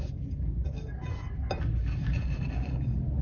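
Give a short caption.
Kitchen utensils clinking and scraping against dishes, a run of small clicks and rubs, over a steady low rumble.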